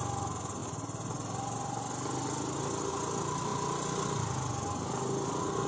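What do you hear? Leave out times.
Motorcycle engine running steadily on the move, a continuous drone whose pitch shifts a little.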